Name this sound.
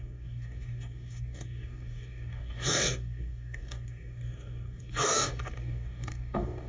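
breath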